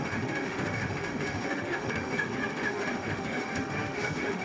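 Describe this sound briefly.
Common-rail diesel injector test bench running with a steady, rapid mechanical chatter as a repaired VW Polo diesel injector is tested on it.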